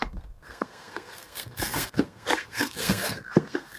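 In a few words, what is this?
plastic bag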